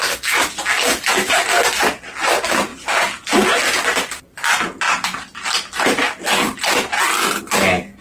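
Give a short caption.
Long latex modelling balloons squeaking and rubbing against each other and the hands as they are twisted and bent, in irregular squeaks that go on throughout.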